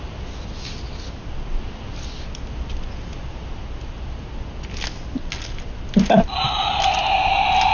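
A few faint clicks and rustles of objects being handled, the sharpest about six seconds in. Then a steady buzzing whir starts near the end and runs on.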